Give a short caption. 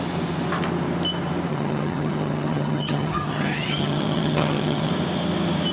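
1997 Mori-Seiki M1 Frontier CNC vertical machining center running under power: a steady mechanical hum with hiss.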